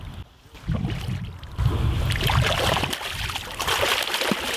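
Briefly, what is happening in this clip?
A hooked fish thrashing and splashing at the water's surface as it is drawn into a landing net.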